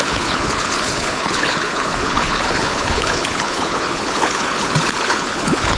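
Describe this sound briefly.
Small stream in high flow rushing steadily over its bed.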